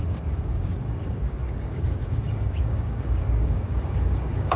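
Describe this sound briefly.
A handheld electric power tool clicks on.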